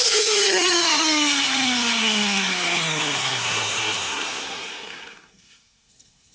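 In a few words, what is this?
magnetic drill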